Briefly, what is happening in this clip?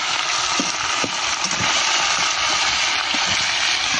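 Chopped pork leg sizzling as it fries in hot oil and spices in a metal karahi, with a metal spatula scraping and clinking against the pan as the meat is stirred.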